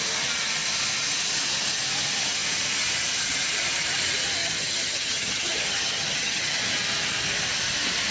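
LNER A3 Pacific 60103 Flying Scotsman standing in steam, with escaping steam making a loud, steady hiss.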